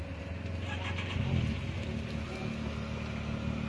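Side-by-side UTV engine idling, with one brief rev about one and a half seconds in before it settles back to a steady idle.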